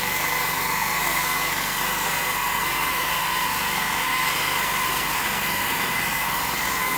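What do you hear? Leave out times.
Small gas engine of a pressure washer running steadily while water is sprayed along a dirty gutter to flush it out.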